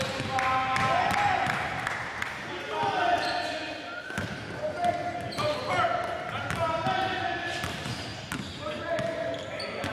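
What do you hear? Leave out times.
Voices talking and a basketball bouncing on the court floor, echoing in a large gymnasium, with repeated short thumps of the ball among the talk.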